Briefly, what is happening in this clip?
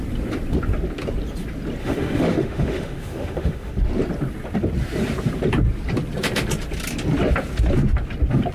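Wind buffeting the microphone and water rushing along the hull of a sailboat under sail, with irregular low gusts and knocks.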